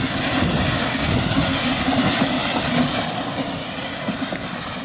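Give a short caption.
Electric three-wheel toy ride-on motorcycle driving along.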